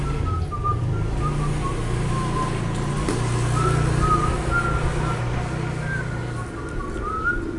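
A low, steady engine-like hum with a faint thin tone that wavers slightly up and down in pitch.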